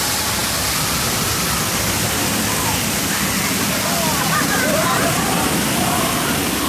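Water from an artificial rock waterfall falling and splashing steadily, with people's voices faintly heard over it about halfway through.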